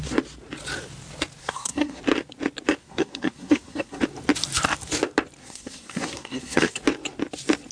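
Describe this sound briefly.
Sticks of coloured chalk bitten and chewed close to the microphone: a dense run of dry crunches and crackles, with short lulls between bites.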